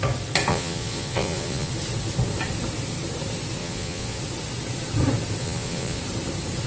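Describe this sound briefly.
Fried rice sizzling in a wok while a wooden spatula stirs and turns it.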